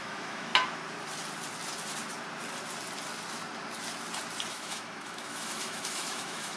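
Aluminium foil crinkling in irregular small crackles as it is folded and crimped shut by hand around a parcel of fish and mushrooms, over steady background noise. One sharp click about half a second in.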